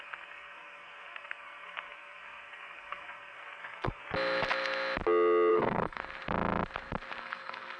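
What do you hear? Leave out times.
Analog long-distance telephone line.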